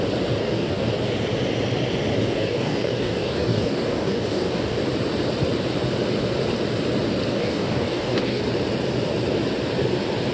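Steady rush of a small creek's water spilling over a low cascade.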